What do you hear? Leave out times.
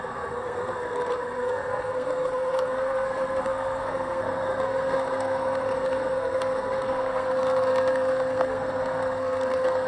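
Xiaomi Mijia M365 electric scooter's hub motor whining at riding speed over tyre and road rumble.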